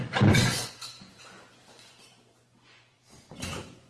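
Handling clatter of metal kayak-cart parts: a loud rattling clunk about half a second in, then a shorter clunk near the end as a transom wheel on its stainless steel leg is set down in the plastic kayak hull.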